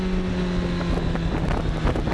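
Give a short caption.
2005 Kawasaki ZX-6RR's 600 cc inline-four engine and wind rush heard from on board the bike at speed.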